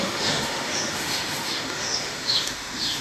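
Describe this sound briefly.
Diced tomatoes frying in a stainless steel pan, a quiet steady sizzle with frequent small crackles and pops.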